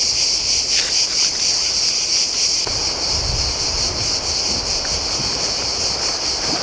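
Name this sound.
insects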